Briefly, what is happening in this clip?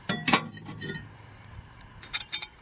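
Hard objects clinking.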